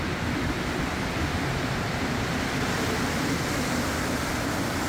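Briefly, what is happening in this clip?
Rubber-tyred Montréal Métro train running along the platform.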